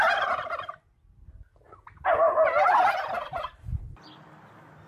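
Domestic tom turkeys gobbling twice, each a loud rattling call about a second long, the second starting a little over two seconds in. After that only faint background remains, with a brief high chirp.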